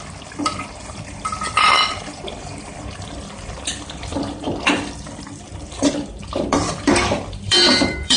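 Yogurt-and-biryani-masala paste being scraped into a pot of wet mutton curry, then a ladle stirring it in, with wet squelching and knocks and scrapes against the pot. The knocks are sparse at first, then come quicker and louder toward the end.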